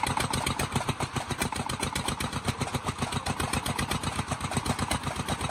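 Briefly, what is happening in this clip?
Stationary single-cylinder diesel engine, just started by hand crank, running with a steady rapid beat of firing strokes.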